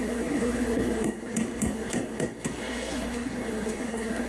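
Metal spoon clinking against a ceramic bowl of food: about seven sharp clicks in quick succession, starting about a second in, over a steady low hum.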